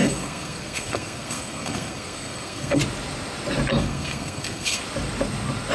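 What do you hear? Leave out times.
Scattered metal clanks, taps and clinks of a wheel brace and loose lug nuts as the nuts are worked off a truck wheel hub.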